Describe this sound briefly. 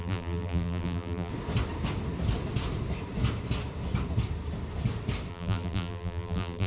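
Freight train passing close by at speed.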